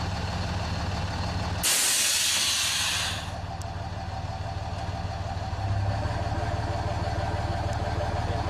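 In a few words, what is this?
air suspension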